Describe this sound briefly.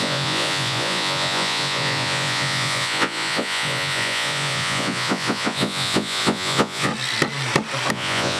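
Hammer driving small nails into the glued edges of a plywood speaker box.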